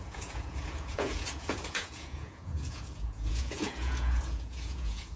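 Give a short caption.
Scissors snipping Swiss chard stalks: scattered sharp clicks of the blades closing.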